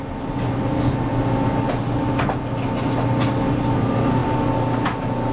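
Overhead crane's electric hoist running under load: a steady low hum with a thin high whine over it and a few light clicks.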